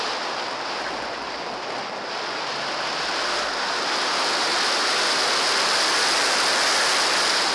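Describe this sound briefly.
Loud rush of wind and road noise from a Mazda Miata being driven fast on a track.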